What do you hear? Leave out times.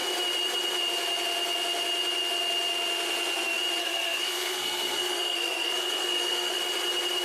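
Milwaukee cordless sectional drain machine running, spinning 5/8-inch cable that is working at the blockage in the drain.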